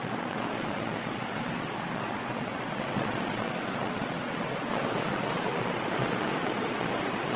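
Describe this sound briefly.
Mountain stream rushing steadily over rocks in small cascades and white water.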